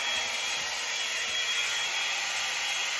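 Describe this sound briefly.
Revlon One-Step hair dryer brush running steadily.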